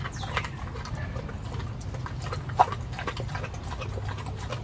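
Pit bull chewing and licking a whole raw chicken: irregular wet smacks and clicks, with one sharper click about halfway through, over a steady low hum.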